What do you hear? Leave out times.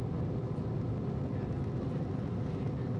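Steady low drone inside the cabin of an Airbus A320-232 climbing after takeoff: its IAE V2500 turbofan engines and the rush of air over the fuselage, heard from a window seat behind the wing.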